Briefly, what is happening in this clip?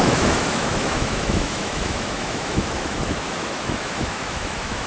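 Heavy sea surf breaking and washing over coastal rocks, a steady roar of water that swells louder several times as bigger waves break. Wind buffets the microphone throughout.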